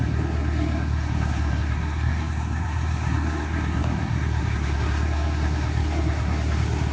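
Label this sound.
engine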